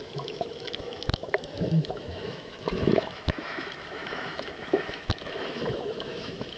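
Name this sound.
water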